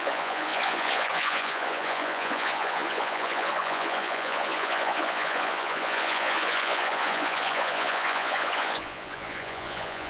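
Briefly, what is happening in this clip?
Shallow woodland stream running steadily over rocks.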